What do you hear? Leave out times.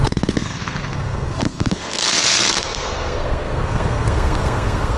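Consumer fireworks going off close by.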